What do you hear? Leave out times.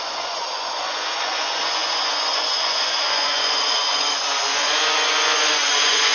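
Gaui 330X-S quadcopter's electric motors and propellers running with a steady high whine and buzz. It grows louder as the quad flies in low and close.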